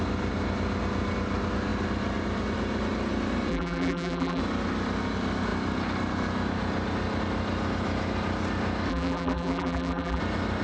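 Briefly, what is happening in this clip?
Diesel engine-driven air compressor running steadily at a constant speed, a continuous drone with a fast, even low pulse.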